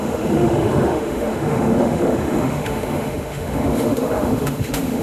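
Wind buffeting the microphone, with a few sharp clicks about three and a half to four and a half seconds in as a pack of road bicycles sweeps past.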